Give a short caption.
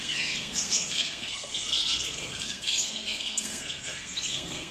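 Several caged Gouldian finches calling, with many short, high chirps and squeaks overlapping without a break.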